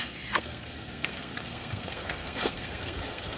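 Steady patter of a hail storm, with scattered sharp ticks. A brief louder hiss comes near the start.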